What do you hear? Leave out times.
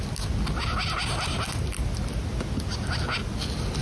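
Giant harvester ant (Messor arenarius) stridulating with the stridulatory organ on its waist beside the abdomen.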